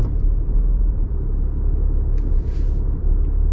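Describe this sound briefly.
A vehicle engine running steadily with a low rumble, with scattered sharp clicks and knocks on top.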